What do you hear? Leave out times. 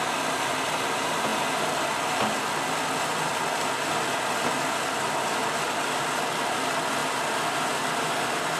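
Semi-automatic top-loading washing machine running its pre-wash with the lid open: a steady mechanical running noise that holds at an even level.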